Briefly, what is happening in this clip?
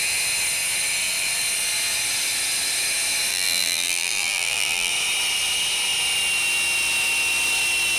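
Boda brushless twin-blade wall chaser running under load as its two blades cut a groove into a brick wall.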